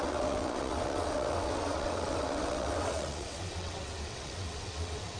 street ambience, tram 28 and cars waiting for passage, worker renovats a room, people walking by